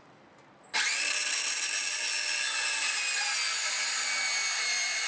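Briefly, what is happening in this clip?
Cordless circular saw cutting into a 2x4 post.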